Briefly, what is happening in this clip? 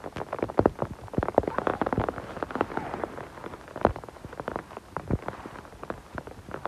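Irregular crackling and rustling of forest moss and grass as a gloved hand parts the vegetation and plucks small mushrooms, mixed with steps on the forest floor.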